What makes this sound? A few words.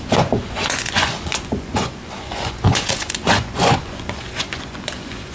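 slime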